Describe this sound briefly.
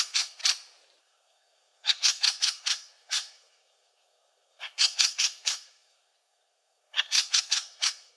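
Fieldfare giving its harsh, rattling chatter.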